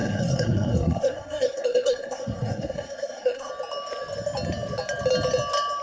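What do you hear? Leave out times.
Livestock bells on a grazing flock of sheep and goats clanking continuously, a dense jangle of many bells.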